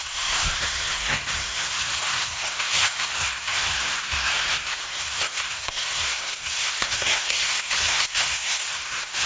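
Long beans and canned sardines in tomato sauce sizzling in a metal wok. A metal spoon stirs them, scraping and knocking lightly against the pan about three times a second.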